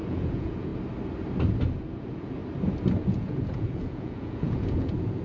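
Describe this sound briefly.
Inside the cabin of a Fiat Panda with a 1.0 naturally aspirated three-cylinder petrol mild-hybrid engine, driven in town: steady engine and road rumble.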